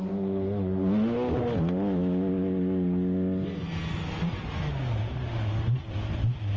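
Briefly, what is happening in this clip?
Rally cars driven flat out on a gravel stage, one after another, among them a BMW 3 Series E30. The engines rev high and drop as they shift through the gears, the pitch rising and falling repeatedly as each car passes.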